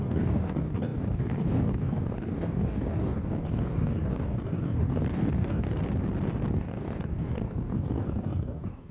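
Loud, steady rumble of a car driving along, with heavy wind buffeting on the camera microphone; it eases slightly near the end.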